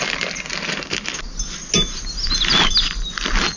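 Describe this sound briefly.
Luggage being strapped onto a motorcycle's rear rack: scattered sharp metallic clinks of strap hooks and buckles with rustling of bags and cord.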